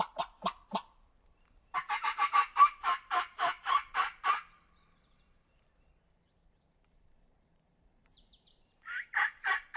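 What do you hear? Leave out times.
Turkey yelps blown on a hunter's mouth call: a short run of three notes.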